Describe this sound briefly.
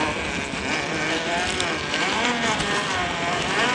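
Brushless motor and gear drive of an RC rock crawler whining, the pitch rising and falling as the throttle is worked.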